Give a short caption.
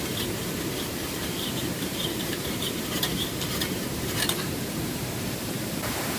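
A spoon stirring a drink in a stainless steel mug: a run of light scraping and clinks against the metal.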